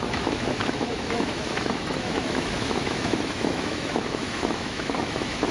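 Bellagio fountain water jets shooting up and splashing back onto the lake, a steady rushing noise, with wind buffeting the microphone.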